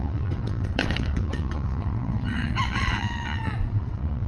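A rooster crows once, a short call about three seconds in with a slightly falling pitch. A single sharp click sounds about a second in.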